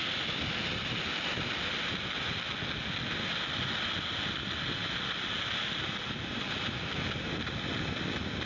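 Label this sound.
jet engine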